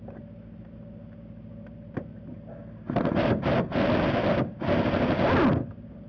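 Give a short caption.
Power ratchet spinning off the brake master cylinder's mounting nuts.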